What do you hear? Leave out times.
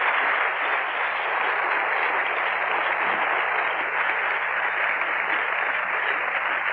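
A lecture audience applauding. It breaks out all at once and holds steady.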